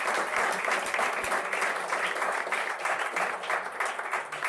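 Audience applauding a stand-up comic's punchline: dense, steady clapping from many hands.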